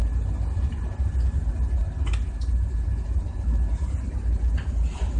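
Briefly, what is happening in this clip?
Steady low rumble throughout, with a handful of short, sharp metallic clicks as the steel springs and plates of a compressor discharge valve are handled and fitted onto the valve seat.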